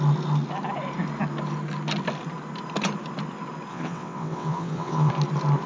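Bicycle riding over a dirt trail heard through a bike-mounted action camera: a steady low rumble with a faint high whine and a few sharp clicks or knocks, the loudest about three seconds in.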